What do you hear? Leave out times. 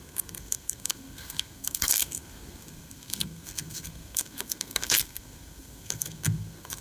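Irregular crackles and clicks of thin plastic slime containers being flexed and emptied, with the sticky tearing of slime as it peels away into a glass bowl.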